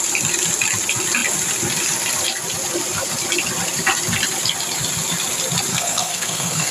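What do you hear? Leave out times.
Water rushing and splashing steadily, with many small crackling splashes. A steady high-pitched hiss runs over it.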